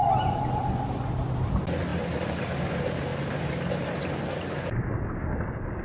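A small owl gives one loud, slightly falling call lasting under a second. It is followed by a steady wash of water moving and lapping.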